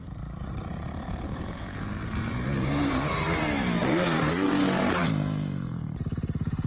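Dirt bike engine revving, its pitch rising and falling several times and loudest in the middle. Near the end an engine close by runs at lower revs with a rapid, even beat.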